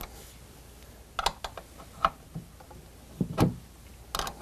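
A handful of faint, separate clicks and ticks from two half-inch wrenches on a brass water-line compression fitting as it is loosened.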